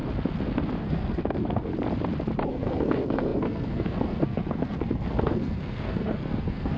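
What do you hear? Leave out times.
Wind buffeting the action camera's microphone during a mountain bike ride, with the CTM Scroll 2018 bike's tyres on the trail and many quick rattling clicks and knocks from the bike over rough ground.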